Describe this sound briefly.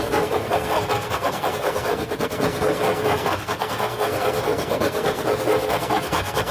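Fingernails scratching in small, quick circles on the corrugated cardboard lid of a Pizza Hut pizza box.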